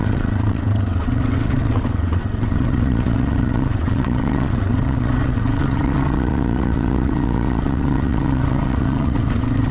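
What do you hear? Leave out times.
ATV engine running steadily while riding, with wind and road noise.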